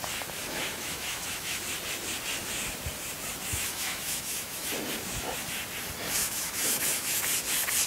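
Whiteboard duster wiping a whiteboard in quick back-and-forth rubbing strokes, louder for a couple of seconds past the middle.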